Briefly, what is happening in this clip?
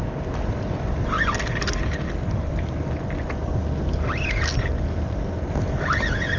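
Wind and water around a fishing kayak, a steady low rush with a faint constant hum. About five short rising-and-falling calls come and go through it.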